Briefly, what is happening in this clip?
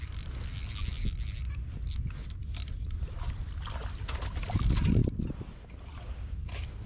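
Rumble of wind on the microphone, with rapid mechanical clicking and rod and line handling sounds while a hooked crappie is worked in on a long graphite pole.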